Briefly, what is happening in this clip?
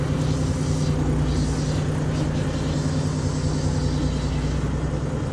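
Steady drone of a small inshore fishing boat's engine and net hauler running.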